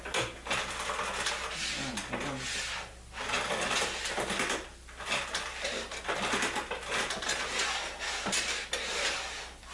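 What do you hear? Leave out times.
Height-adjustment crank of a Delta 22-590 portable planer being turned to set the cutterhead depth: a dense run of small mechanical clicks from the crank and its gearing.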